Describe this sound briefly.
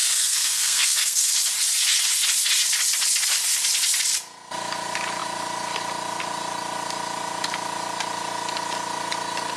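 Compressed air hissing in long blasts from an air-compressor blow gun, blowing accumulated dust out of a Dyson cordless vacuum's cyclone and filter parts.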